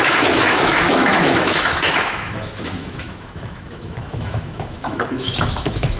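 Table tennis rally: the celluloid ball clicking sharply off bats and table, a few hits a second, beginning about four and a half seconds in. Before it comes a loud stretch of voices and hall noise that dies away after a couple of seconds.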